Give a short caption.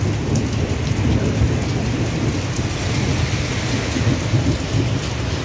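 Steady rain falling on a wet street and paving, with a continuous low rumble underneath.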